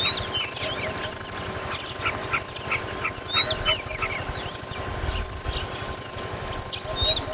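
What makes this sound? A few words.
insect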